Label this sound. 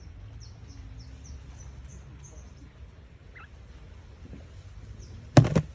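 quail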